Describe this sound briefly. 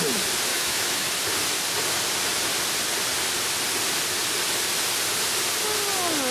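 Steady, even rush of a tall waterfall's falling water, unchanging throughout.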